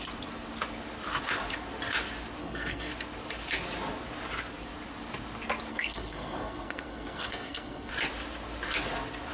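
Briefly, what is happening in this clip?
Kitchen knife cutting bitter melon into chunks on a plastic cutting board.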